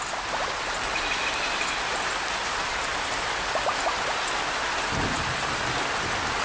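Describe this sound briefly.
Steady rain falling on garden foliage.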